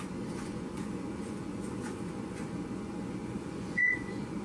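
Metal spoon stirring dry granulated sugar in a nonstick frying pan, heated for caramel, as faint scraping ticks over a steady background hum. About four seconds in, the spoon strikes the pan with one sharp ringing clink.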